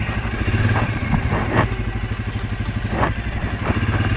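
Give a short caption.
Suzuki KingQuad 750 ATV's single-cylinder engine running along a dirt trail, the throttle rising and easing off by turns.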